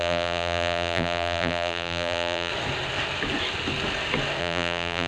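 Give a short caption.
Kitchen knife cutting through tomatoes and tapping on a plastic cutting board, a scatter of soft clicks, under a steady machine-like drone that carries a faint hum.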